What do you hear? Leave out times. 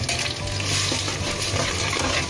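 Steel ladle stirring thin moong dal with spinach in a hammered steel kadai: wet scraping with a few sharp clinks of metal on the pan.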